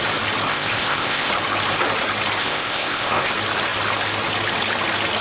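Water pouring from a pipe into a pond, splashing steadily on the surface. Two brief sharp clicks sound over it, a little over one and a half seconds in and again about a second later.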